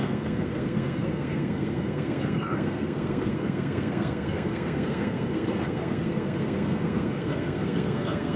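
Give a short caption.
Steady cabin noise of a Boeing 737-800 on final approach, heard from a window seat over the wing: a constant rumble of CFM56 engines and rushing airflow.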